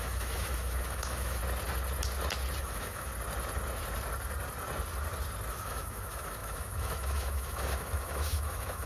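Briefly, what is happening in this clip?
Wind rumbling on the microphone.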